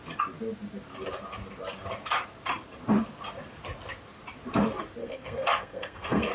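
Sharp clacks and clicks from a swung stick-like handheld toy as it is spun, caught and knocked, about seven at uneven gaps, the loudest about three seconds in.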